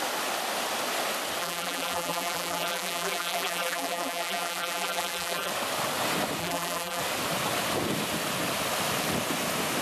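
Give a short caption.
Muddy floodwater rushing down a drainage channel that is running full after a flash flood, a loud, steady rushing noise.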